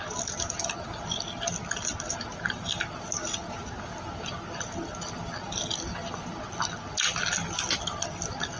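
A person eating fried chicken by hand: faint chewing and small wet clicks and squishes as the meat is torn and eaten, with one louder crackle about six and a half seconds in.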